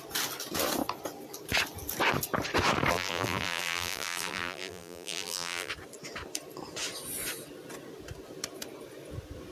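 Handling noise from a mobile phone being picked up and moved: a few rubbing and rustling sounds in the first half, the loudest about two and a half to three and a half seconds in, then scattered light clicks and taps.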